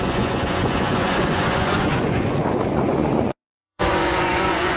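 DJI Phantom quadcopter's propellers whining steadily in flight, with a sudden dropout of about half a second midway, after which the whine returns and its pitch sags slightly near the end.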